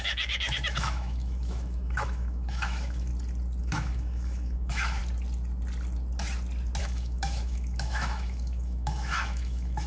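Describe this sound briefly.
A spatula stirring and tossing sauced penne in a nonstick frying pan.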